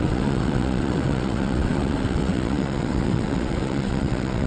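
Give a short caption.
Wind buffeting the microphone.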